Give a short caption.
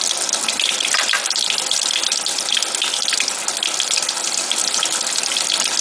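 Kitchen faucet running a thin stream into a stainless-steel sink, with irregular splashes and spatters as a cat's paw swats through the stream.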